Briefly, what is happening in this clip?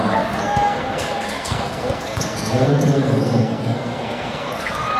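Basketball game sounds: a ball bouncing on a hard court amid scattered sharp knocks and shoe noises.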